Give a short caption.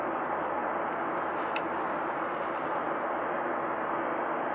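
Steady cabin noise of a Boeing 737-900: the hum of its CFM56-7B turbofan engines over an even rushing noise.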